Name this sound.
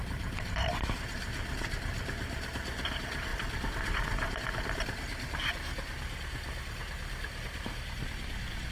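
aircraft engine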